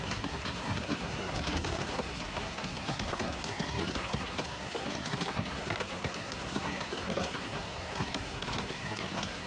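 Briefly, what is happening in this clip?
Golf-ball-sized hail pelting down in a dense, continuous clatter of countless impacts.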